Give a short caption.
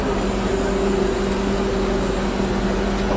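Heavy military amphibious vehicle's engine running.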